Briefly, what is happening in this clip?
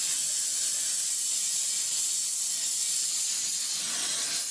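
A hand-held gas torch hissing steadily, its flame played on a brass casting being joined with a filler rod.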